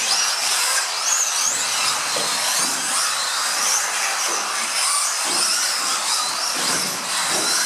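Several radio-controlled off-road race cars' motors whining, the high pitch rising and falling as they accelerate and brake, over a steady hiss.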